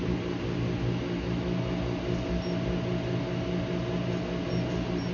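3D printer's cooling fans running with a steady hum and hiss. A faint higher tone, typical of stepper motors holding, joins about one and a half seconds in and stops shortly before the end.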